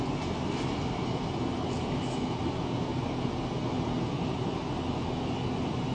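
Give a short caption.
Small magnet-drive pump running steadily, circulating water through silicone tubing into a glass beaker: a continuous motor hum under the rush of flowing water, with a few sharp clicks along the way.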